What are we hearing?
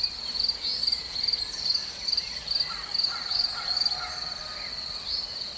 Soundscapes > Nature
Grillons Chateau Matin
Crickets (or more generally orthoptera) in the morning in the village of Chateau, Bourgogne, France. Birds in the background (among them, blackbirds, black redstart, blackcap, chaffinch, pigeons, a rooster). Some light sounds of nearby sheep. Passing car, a plane, some light wind. 2xEM272 electret mics in ~1m AB stereo.
crickets, insects, orthoptera, morning, field-recording, dawn